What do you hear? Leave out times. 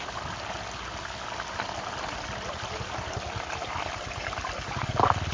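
Water of a large whirlpool rushing and swirling down into its vortex, a steady splashing hiss with a few brief louder splashes.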